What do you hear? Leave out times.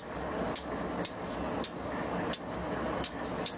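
Double-stack intermodal freight train rolling past.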